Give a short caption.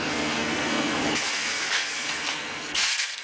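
Pneumatic sheet-metal shear working.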